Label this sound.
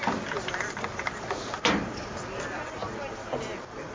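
voices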